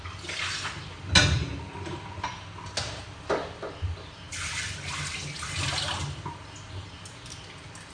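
A lidded pot of tomato and tamarind broth simmering on a stovetop: irregular bubbling and pops, the loudest about one and a half seconds in, with a stretch of steadier bubbling from about four and a half to six seconds in.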